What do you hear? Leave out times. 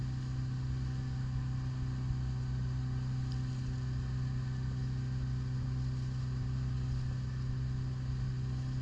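Outboard motor of a Zodiac inflatable boat running at a steady, even hum as it cruises over calm water.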